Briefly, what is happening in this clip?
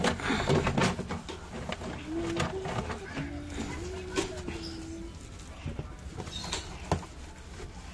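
A damp cloth scrubbing the inside of a wet plastic tub.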